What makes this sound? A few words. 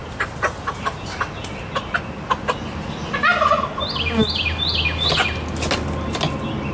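chicken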